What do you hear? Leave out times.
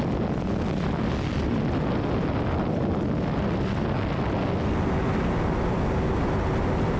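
Sport motorcycle running hard at highway speed, its engine noise mixed with heavy wind rush on the microphone.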